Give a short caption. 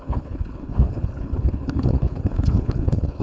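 Mountain bike clattering and rattling over a rough trail, with many quick knocks over a low rumble and wind buffeting the microphone.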